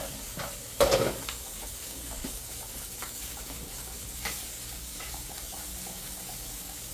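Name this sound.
kitchen tap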